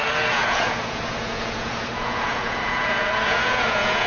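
Motor sound of a 1:14 scale RC dump truck as it drives and turns, dropping in level about a second in and picking up again around three seconds in with a pitch that wavers up and down.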